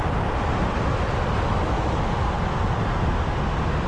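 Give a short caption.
Car driving along a road: steady tyre and engine noise.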